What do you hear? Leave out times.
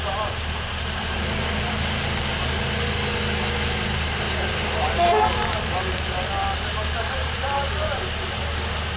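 Cruise ship's diesel engines running with a steady low drone, with scattered crew voices calling between the boats during mooring.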